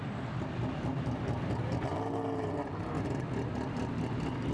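Race car engine noise: a loud, steady drone, with one brief rise and fall in pitch between two and three seconds in.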